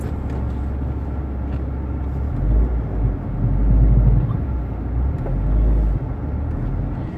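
Car cabin noise from a slowly driven car on a rough dirt road: engine and tyres running steadily, with deep low rumbles swelling up a few times near the middle.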